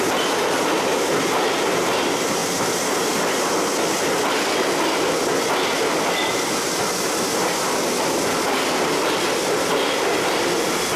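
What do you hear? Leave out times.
R62A subway cars rolling out of an underground station, wheels running on the rails with a steady, even level and no pauses.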